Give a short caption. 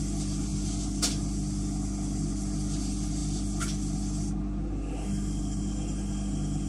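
Arctic L800TA front-loading washing machine running mid-wash with water and suds in the drum.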